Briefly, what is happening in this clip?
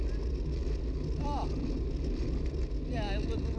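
Wind rushing over the microphone of a bicycle-mounted camera, with the tyres of road bikes rolling on rough chip-seal asphalt, at a steady level.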